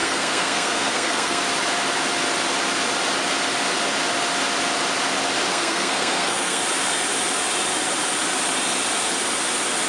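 Narrow-web label printing press running: a loud, steady machine noise with a few constant hums. It turns brighter and hissier about six seconds in, and it starts and stops abruptly.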